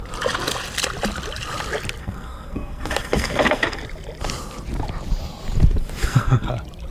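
Hooked largemouth bass thrashing and splashing at the surface beside a boat, with water sloshing and several sharp splashes, the biggest about two and a half and five and a half seconds in.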